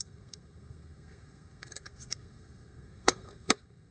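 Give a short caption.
Small metal parts and tools being handled on an aluminium case lid.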